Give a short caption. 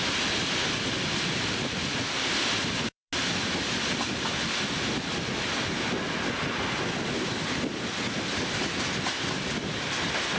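Train running along the track, heard from the carriage at an open window: steady rolling and wheel noise with the clatter of rail joints.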